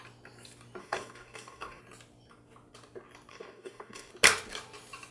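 Plastic cover of an air compressor's pressure switch being worked loose and lifted off by hand: scattered small clicks and scrapes of plastic, with one louder click about four seconds in.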